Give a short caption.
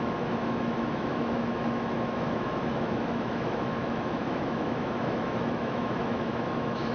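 Kyushu Shinkansen 800-series train standing at the platform with its onboard equipment running: a steady, even whir and hum with a few fixed tones in it.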